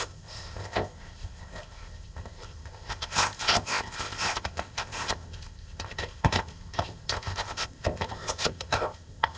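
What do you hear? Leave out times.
Machete chopping and shaving into a green bamboo pole to cut out a rectangular hole.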